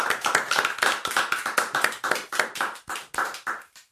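A few people clapping their hands in a small room, a quick run of claps that thins out and stops near the end.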